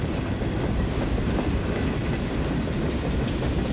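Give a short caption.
A freight train's cars rolling past at close range: a steady rumble of steel wheels on the rails as flatcars, boxcars, a tank car and covered hoppers go by.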